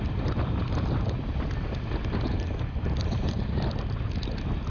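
Wind buffeting the microphone at the window of a moving Sri Lanka Railways Class S11 diesel multiple unit, over the train's steady running noise on the track, with frequent light ticks.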